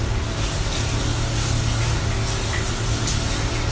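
Tap water running into a bathroom sink while hands splash and rinse in the basin, over a steady low hum.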